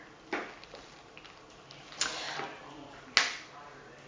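Handling noises from a slim cosmetic brow pencil: a faint click about half a second in, then two sharper clicks about a second apart, each dying away quickly.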